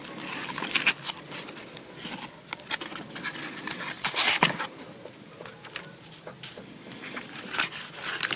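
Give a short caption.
Unboxing handling noise: rustling and crinkling of plastic and paper packaging in several bursts.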